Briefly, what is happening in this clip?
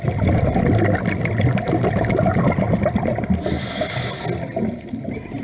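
A scuba diver breathing through a regulator, heard underwater.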